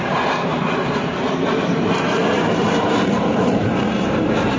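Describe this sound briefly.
Jet engine noise of a fighter jet flying overhead, loud and continuous.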